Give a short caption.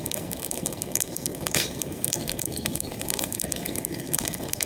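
Log fire crackling in a fireplace.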